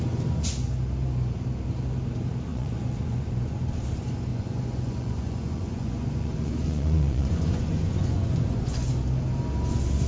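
Caterpillar C13 diesel engine of a NABI 40-SFW transit bus, heard from inside the passenger cabin, droning steadily as the bus drives along. A brief hiss of air sounds about half a second in.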